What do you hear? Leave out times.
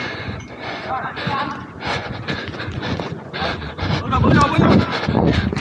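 Footballers calling out to each other during play on a small-sided pitch.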